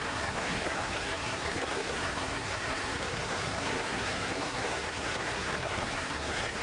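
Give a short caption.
Steady rushing noise of running water, even and unbroken.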